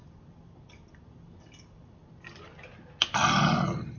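A person gulping from a large plastic drink jug, with faint swallowing clicks, then a loud, rough exhale of satisfaction about three seconds in, after the drink.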